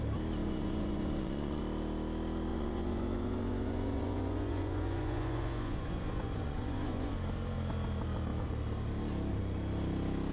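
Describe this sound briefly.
Aprilia Tuareg 660's parallel-twin engine and exhaust running under the rider's throttle, the revs climbing again and again and dropping sharply a few times.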